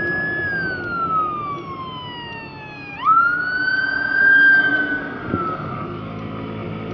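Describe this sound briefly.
Ambulance siren wailing: its pitch rises slowly.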